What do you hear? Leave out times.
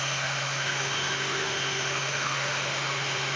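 Electric jigsaw running steadily as it cuts a round speaker hole in the wooden top of a speaker box, with a high whine over the motor.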